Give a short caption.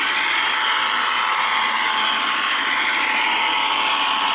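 Model train running on its track: the locomotive's small electric motor and wheels give a steady whir whose pitch wavers, heard close up from a camera riding on the train.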